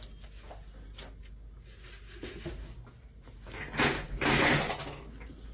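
Office swivel chair being grabbed and moved, with a loud rattling knock and scrape about four seconds in, after a few light clicks and handling noises.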